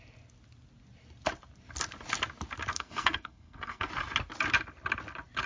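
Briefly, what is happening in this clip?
Thick slime being squished, pulled and kneaded by hand.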